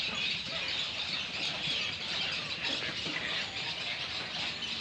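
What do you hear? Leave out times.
A nesting colony of white egrets calling from the trees: a dense, unbroken chatter of many overlapping high squeaks and squawks.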